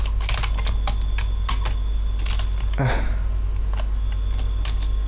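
Typing on a computer keyboard: irregular keystrokes, over a steady low hum.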